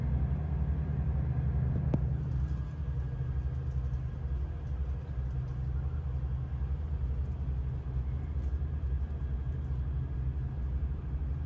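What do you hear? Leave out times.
Train running with a steady low rumble.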